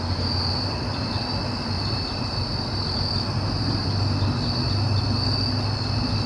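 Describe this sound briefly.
Chorus of night insects trilling steadily in one high-pitched band, with a fainter, lower steady tone and a low rumble underneath.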